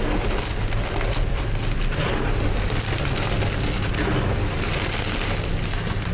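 Crumbled Nexo chalk crunching and grinding as gloved hands squeeze and rub it, sifting the powder through the fingers in a run of irregular crunches.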